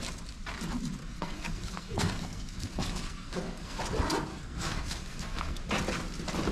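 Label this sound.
footsteps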